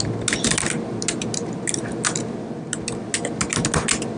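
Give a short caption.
Typing on a computer keyboard.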